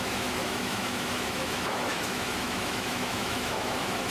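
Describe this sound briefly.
Serra horizontal bandsaw mills and resaws running in a sawmill: a loud, steady mix of motor hum and cutting and conveyor noise, with a few faint knocks of wood.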